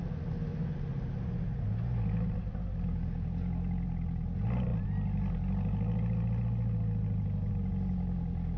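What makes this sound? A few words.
car engine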